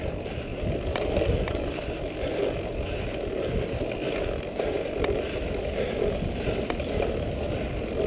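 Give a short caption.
Mountain bike riding along a dirt trail: a steady rumble of tyres on the ground and rattling from the bike, with a few sharp clicks.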